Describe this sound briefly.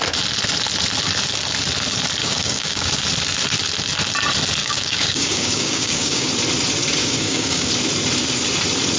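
Salmon fillets sizzling in hot oil in a frying pan, a steady loud hiss of spitting oil.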